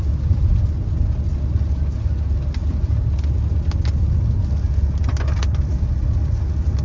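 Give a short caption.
Steady low rumble of a car's engine and tyres heard inside the cabin while driving on a wet road.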